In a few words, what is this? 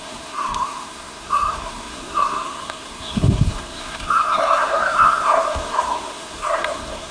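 hounds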